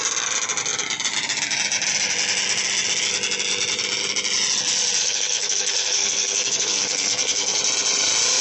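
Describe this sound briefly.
Vintage two-stroke snowmobile engines running loudly, revved up and let back down several times.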